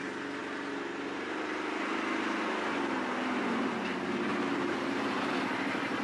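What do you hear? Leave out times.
Kawasaki Teryx 750 side-by-side's V-twin engine running as the machine drives slowly in, starting abruptly.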